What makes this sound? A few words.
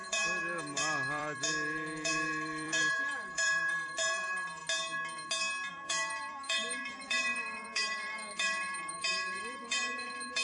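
temple bell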